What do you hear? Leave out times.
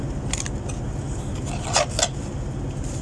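Handling noises.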